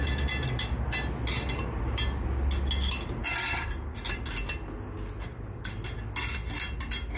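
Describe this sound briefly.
Metal hand tool clicking and clinking on the bolts of a cylinder puller plate as they are turned a little at a time to jack a Suzuki GT750 cylinder block up its studs. The clicks are sharp and irregular, some with a short ring, over a low hum.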